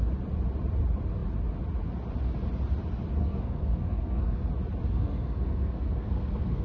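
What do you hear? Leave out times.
Steady low rumble of road and wind noise inside the cabin of a 2022 Rivian R1T electric pickup cruising at highway speed with a boat in tow. No engine note is heard under the towing load, since the truck is electric.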